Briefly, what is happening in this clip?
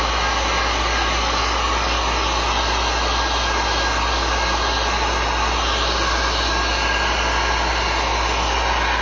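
Heat gun running steadily, a continuous blowing of hot air over freshly poured epoxy resin to pop surface bubbles.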